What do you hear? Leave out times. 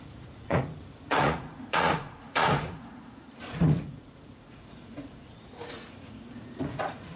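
A hammer striking plywood boat stringer and bulkhead pieces to knock them into place.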